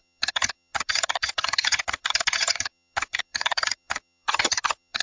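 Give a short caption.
Fast typing on a computer keyboard: runs of quick keystroke clicks broken by short, completely silent pauses.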